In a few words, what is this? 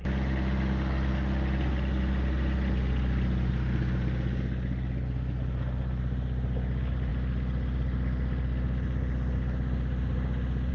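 drain jetter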